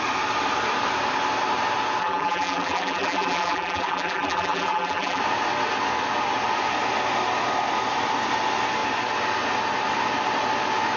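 Handheld hair dryer running steadily, blowing hot air onto a phone's glass digitizer to soften its adhesive.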